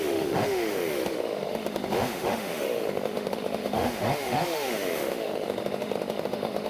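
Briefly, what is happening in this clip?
Large STIHL chainsaw cutting into a downed red oak log, its engine revving up and dropping back over and over as the chain bites and eases in the cut.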